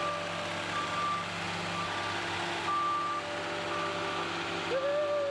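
Moffett truck-mounted forklift with its engine running and its backup alarm beeping about once a second as it moves. Near the end a whine rises and then slowly sinks.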